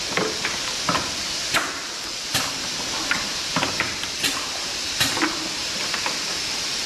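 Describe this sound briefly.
Automatic bottle-capping machine running.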